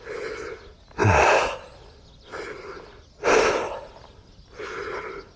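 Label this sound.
breathing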